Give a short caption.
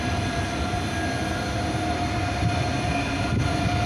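ICE high-speed electric train passing at speed.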